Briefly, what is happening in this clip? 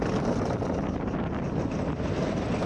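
Wind rushing over the microphone with the steady rumble of a luge cart's wheels rolling down the track.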